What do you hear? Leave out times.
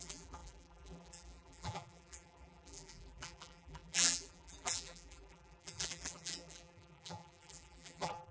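Stainless-steel screw-type idiyappam press clinking and clanking as its handle wheel is turned to squeeze hot steamed rice idlis into noodles. Scattered sharp metal clanks.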